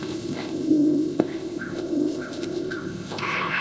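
A black heifer calf begins to moo near the end, a low call that swells in loudness. Before it there is only faint background with a small click and a few faint short chirps.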